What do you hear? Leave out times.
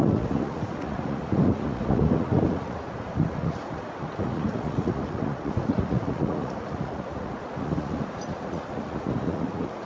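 Wind gusting across the microphone, a rough, uneven noise that swells and eases, with a few faint clicks.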